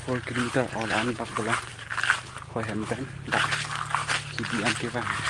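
A man talking in short phrases with pauses between them, over a steady low hum.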